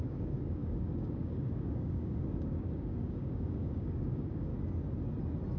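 Airbus A321neo cabin noise: a loud, steady low rumble from the Pratt & Whitney PW1100G geared turbofans and the airflow, heard from inside the passenger cabin. It stays even throughout, with no rising or falling in pitch.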